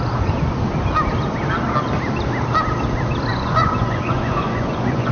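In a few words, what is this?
goose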